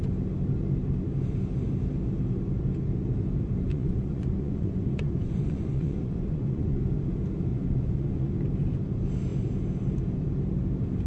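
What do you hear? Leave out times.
Steady low rumble inside the cabin of an Airbus A330-300 taxiing: engines at taxi power and the airframe rolling on the taxiway.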